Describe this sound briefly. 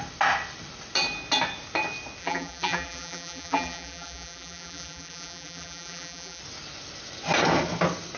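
Wooden spoon scraping and tapping against a stainless steel saucepan while stirring diced onion and garlic sautéing in butter and oil, with a faint sizzle underneath. Some taps leave the pan ringing briefly.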